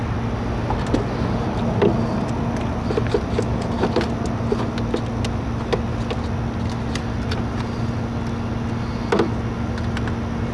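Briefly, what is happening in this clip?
Scattered metallic clicks and clinks of a wrench tightening the red positive cable terminal onto a battery post, a few of them sharp, over a steady low hum.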